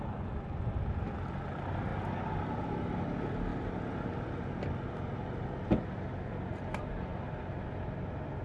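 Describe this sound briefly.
Steady engine rumble of idling cars.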